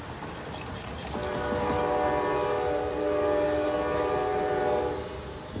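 Locomotive air horn sounding one long blast, a chord of several steady tones, starting about a second in and cutting off about four and a half seconds in. Road traffic passes at the crossing.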